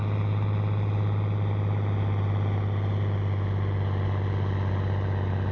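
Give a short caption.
John Deere 7930's six-cylinder diesel engine running hard under load as the tractor pulls a heavy weight-transfer sledge. The deep, steady engine note carries a higher whine that slowly falls in pitch as the engine is dragged down by the sledge.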